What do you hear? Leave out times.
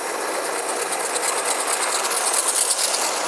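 Gauge 1 live-steam model train running on garden-railway track, heard close up from the train: a rapid, steady mechanical clatter of wheels and running gear.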